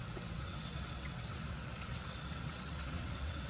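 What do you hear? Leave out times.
Chorus of forest insects, a steady high-pitched drone with a faint regular pulse.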